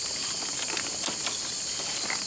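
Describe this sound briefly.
Crickets chirring steadily, with scattered footsteps, clicks and a few short rustles from someone moving about nearby.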